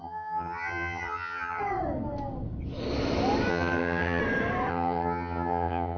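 Domestic cat yowling angrily in long, drawn-out wails that rise and fall in pitch. A harsh noisy burst comes about two and a half seconds in, between two wails.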